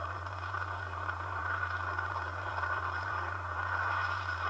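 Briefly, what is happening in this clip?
Falcon 9 first-stage Merlin rocket engine firing its landing burn: a crackling rush of rocket noise that grows steadily louder as the stage comes down to touchdown, over a low electrical hum.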